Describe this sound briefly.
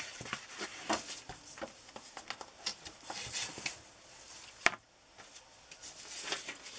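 Paper and card being handled on a cutting mat: irregular rustling, sliding and light taps as a brown paper spine strip and old book cover boards are picked up, laid down and smoothed flat by hand.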